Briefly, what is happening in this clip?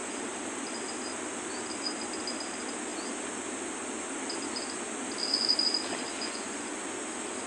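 Forest insects chirping in short, irregular trills.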